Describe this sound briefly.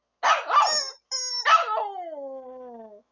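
A small dog barking aggressively at a rubber screaming-chicken toy, which is squeezed between the barks and gives several long squawks, one sliding down in pitch.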